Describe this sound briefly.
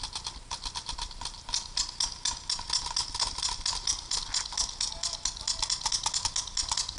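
Paintball markers firing.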